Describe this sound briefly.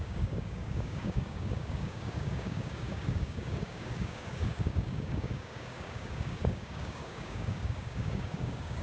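Strong wind buffeting the microphone: an uneven, gusty low rumble with a rushing hiss above it.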